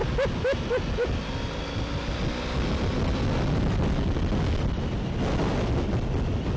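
Gale-force wind buffeting the camera microphone on a moving Honda motorbike, a dense rumbling rush of wind noise with the bike's engine running underneath.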